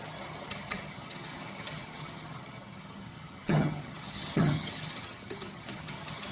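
Automated pee-pad dispenser's mechanism clunking as it draws a pad across its tray: two sharp knocks about a second apart, with a few faint ticks around them.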